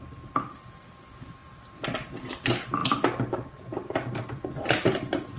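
Irregular clicks, taps and light scrapes of hands working metal threaded rods through the holes of a plastic blaster stock. It is quiet at first, and the clicking starts and keeps up from about two seconds in.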